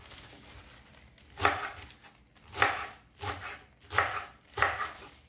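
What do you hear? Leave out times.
Kitchen knife chopping spinach stems on a wooden cutting board.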